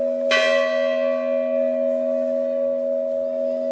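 A large bronze bell, its clapper pulled by a rope, struck once about half a second in. It rings on with several steady tones, the high ones fading over the next few seconds while the deep hum lasts.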